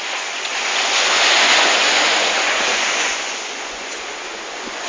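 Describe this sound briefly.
Waves breaking on a shore.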